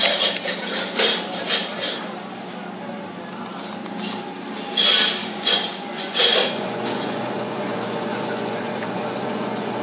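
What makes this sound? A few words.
dishes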